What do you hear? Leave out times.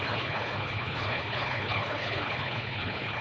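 Heavy truck engine running steadily: a low even hum with a thin steady whine above it.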